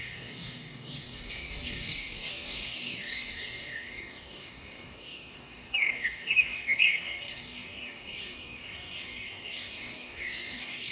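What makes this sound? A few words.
bird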